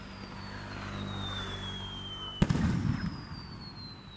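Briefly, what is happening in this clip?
Japanese fireworks display.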